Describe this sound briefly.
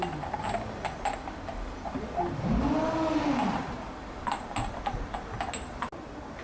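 A porcelain teapot and its lid clinking and knocking as the lid is fitted and the pot is set onto a metal samovar.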